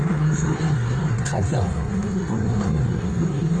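Steady low rumble of an idling car heard from inside its cabin, with faint muffled talk from outside.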